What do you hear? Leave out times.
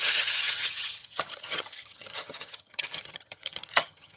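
Plastic packaging bag crinkling and rustling as hands pull it open and take out the packed microphone parts.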